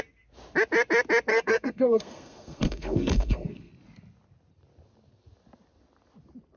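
Rapid runs of loud, evenly spaced quacks from a duck call, then two shotgun shots about half a second apart, about two and a half seconds in.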